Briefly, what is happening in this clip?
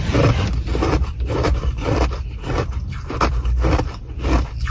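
A plastic spoon scraping and crunching through a frozen-together bag of Sonic nugget ice, breaking it up in quick repeated strokes, with crackling ice and crinkling plastic bag.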